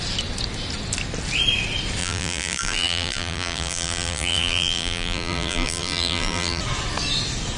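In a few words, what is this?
food mashing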